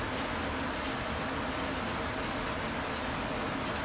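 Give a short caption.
Steady background hum and hiss.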